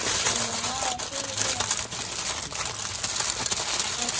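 Aluminium foil crinkling and crackling as hands fold and press it around a parcel of food.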